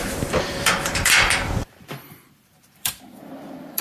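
Clattering handling noises with sharp clicks, broken off suddenly; then, after a moment of silence, a single sharp click about three seconds in, followed by a faint steady noise and another click near the end, as the battery-fed inverter is switched on.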